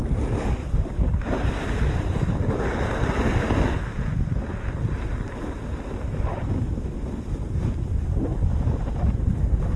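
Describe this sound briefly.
Wind buffeting a GoPro's microphone during a downhill ski run, a steady low rumble, with skis hissing and scraping over packed snow that swells several times with the turns.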